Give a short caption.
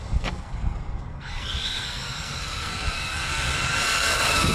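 Brushless electric motor and drivetrain of a 1/8-scale RC short-course truck whining as it accelerates hard, the pitch rising again and again over several runs.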